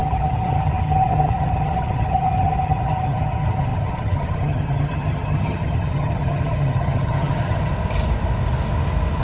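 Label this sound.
car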